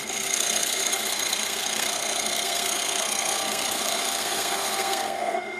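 Woodturning gouge cutting a spinning wooden workpiece on a lathe: a steady shaving, rasping noise of the tool edge taking wood off down the grain. The cut eases briefly near the end.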